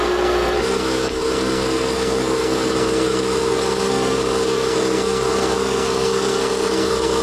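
Boat motor running at a steady speed, a constant hum with a steady pitch; the tone shifts a little about half a second in.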